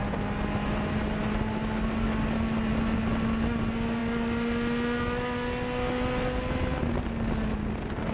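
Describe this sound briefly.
Dirt-track race car engine heard from inside the car at racing speed.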